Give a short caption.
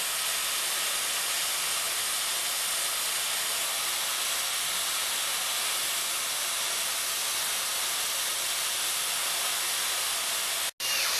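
Steam blowing off from the safety valves of LB&SCR Terrier tank engine No. 672 Fenchurch: a loud, steady hiss with no beat.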